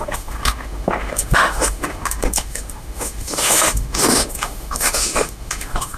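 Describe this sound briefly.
Close-miked eating of roast chicken: a person biting and chewing, heard as a long irregular run of short, sharp mouth clicks and chews.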